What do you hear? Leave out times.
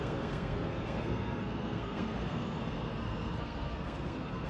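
New York City subway train running through the station.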